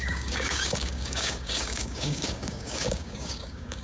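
Scattered rustling, scraping and clicking from dry leaves and grass being walked over and handled during yard cleanup, over a steady low rumble. There is one sharp, loud knock about three seconds in.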